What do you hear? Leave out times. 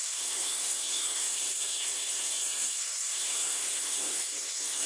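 Electric angle grinder with a cut-off disc cutting through the thin steel cylinder of an old hand-operated corn and bean planter.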